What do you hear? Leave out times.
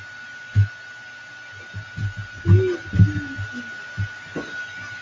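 Soft knocks and thumps from cardstock and a clip-lid plastic box of powder being handled on a craft mat.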